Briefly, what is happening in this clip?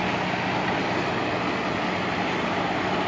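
A fishing vessel's marine diesel engine running steadily at low speed, a continuous drone with a low hum.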